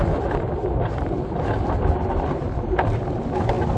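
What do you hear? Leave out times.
Mountain coaster sled rolling down its steel rail track: a steady rumble from the wheels with scattered clicks and rattles.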